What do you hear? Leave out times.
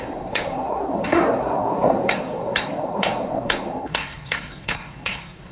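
Hammer blows on old brickwork, breaking open a bricked-up tunnel entrance.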